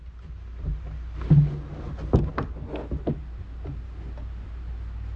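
A string of wooden knocks and clatters as freshly sawn lumber boards are handled and a scraper is set down on a board, the loudest about one and a half seconds in, over a steady low hum.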